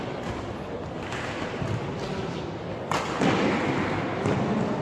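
Badminton rally: sharp racket-on-shuttlecock hits, and a heavy thud about three and a half seconds in as a diving player lands on the court floor.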